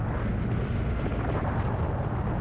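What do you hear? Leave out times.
Loud, steady wind buffeting on the microphone while riding a TVS Ntorq Race XP scooter at about 70 km/h, with a deep rumble and no distinct events.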